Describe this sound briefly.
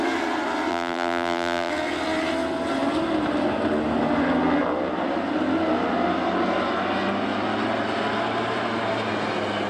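A pack of lightning sprint cars racing, their 600cc motorcycle engines running at high revs. Many engine notes overlap and rise and fall as the cars lift and accelerate through the turns.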